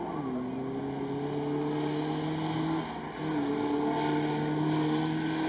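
Off-road 4x4's engine pulling away at the start of a timed run, its pitch climbing, dipping about half a second in and again about three and a half seconds in, then climbing again.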